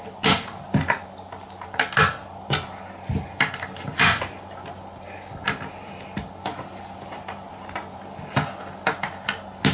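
K'nex plastic rods and connectors clicking as they are pushed together and handled on a wooden tabletop: an irregular series of sharp clicks, with several louder snaps among quieter ones.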